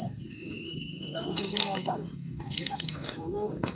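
A steady, high-pitched chorus of insects, with faint voices and a few soft knocks underneath.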